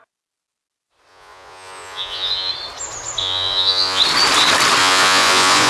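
Silence, then a nature soundtrack fades in: a few birds chirp briefly, and a rushing stream grows steadily louder.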